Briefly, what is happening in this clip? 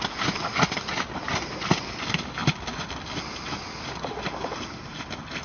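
A horse's hoofbeats at a steady trot on wet, puddled sand footing, a regular run of soft strikes.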